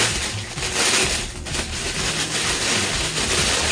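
Clear plastic wrapping crinkling and rustling as a silicone mold inside it is handled and unwrapped, with louder rustles near the start and about a second in.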